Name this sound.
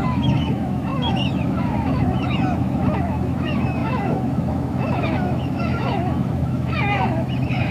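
birds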